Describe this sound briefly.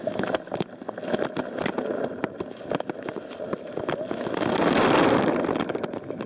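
Waterfall spray and falling water pouring onto a kayak and its mounted camera.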